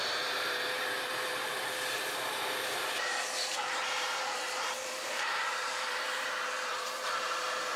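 Shop vacuum switched on, its whine rising as the motor comes up to speed, then running steadily as the hose nozzle sucks sawdust off a miter saw. The rush of air shifts now and then as the nozzle moves over different parts of the saw.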